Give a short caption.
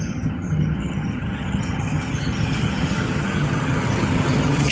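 Dry fallen leaves crackling and rustling in short bursts of clicks as a hand pushes them aside on soil.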